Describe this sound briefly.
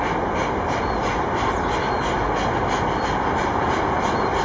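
Soviet L-class 2-10-0 steam locomotive working hard.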